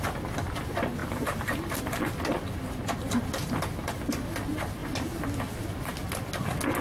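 Newborn Shih Tzu puppies suckling at their mother: many quick smacking clicks, with soft, low, wavering grunts among them.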